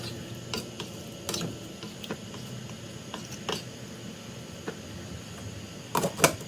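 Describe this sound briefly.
A wooden spatula stirs a nonstick pot of simmering radish and dried-fish curry, knocking against the pot.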